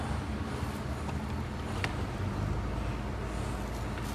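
Bus's diesel engine idling with a steady low hum, and a short click about two seconds in.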